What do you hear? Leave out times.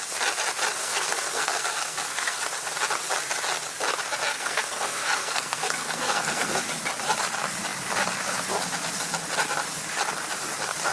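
Skis sliding over groomed corduroy snow: a steady scraping hiss with small crackles.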